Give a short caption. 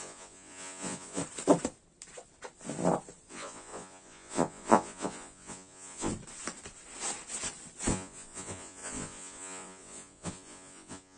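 Nylon compression sack being handled: fabric rustling as its webbing straps are pulled tight through plastic buckles, with scattered sharp clicks and knocks.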